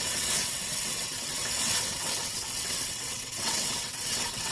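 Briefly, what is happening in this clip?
Manual chain hoist being hand-pulled to lift a heavy electric drive unit: the chain rattling through the hoist with a rapid, continuous ratcheting click.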